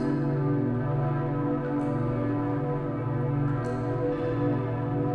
Gladbach, Mönchengladbach, Deutschland - mönchengladbach, alter markt, city church
Inside the old city church. The sound of evening bells coming from outside into the church hall accompanied by water sounds and finally a tune played on a bottle glass instrument.
soundmap nrw - social ambiences, art places and topographic field recordings